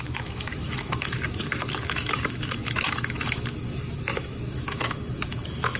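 Metal spoon stirring a liquid dressing of soy sauce, vinegar and peppercorn oil in a plastic container, tapping and scraping against the sides and bottom in a run of light, irregular clicks.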